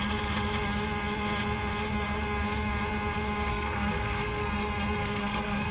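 Robotic arc welding of steel plate: the welding arc buzzing and crackling steadily and without a break as the torch runs along the seam, over an even hum.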